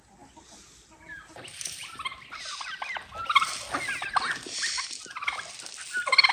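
A mixed flock of farmyard turkeys and chickens calling busily at feeding time as grain is scattered for them. Many short calls overlap, starting about a second in and growing denser, then cut off suddenly near the end.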